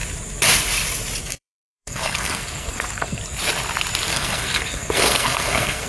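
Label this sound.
mud digging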